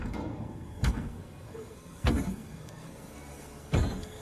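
Four heavy blows against a door, a second or so apart, each with a short ring-out, over a low steady film rumble. It is the movie soundtrack's door banging.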